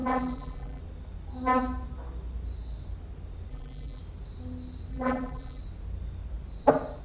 Mladinska, Maribor, Slovenia - late night creaky lullaby for cricket/15/preludij
cricket outside, exercising creaking with wooden doors inside